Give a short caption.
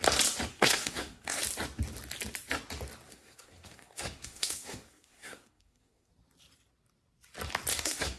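Hands squishing, stretching and kneading glossy slime, giving a dense run of small wet crackles and pops. It comes in three spells with short pauses between.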